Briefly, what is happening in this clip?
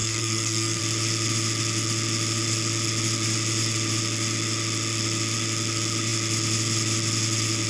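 Vehicle engine running at a steady cruising speed, heard from a camera mounted on the moving vehicle, with a steady hiss of wind and road noise.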